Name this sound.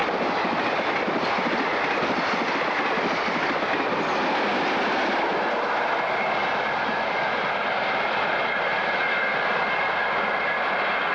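freight train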